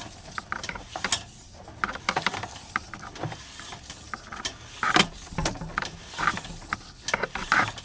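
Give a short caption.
Sewer inspection camera's push cable being fed along a drain line: irregular clicking and knocking from the cable and reel as it goes.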